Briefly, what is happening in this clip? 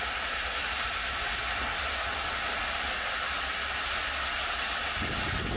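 Oxy-fuel cutting torch hissing steadily as it burns through thick steel plate to form an axe bevel.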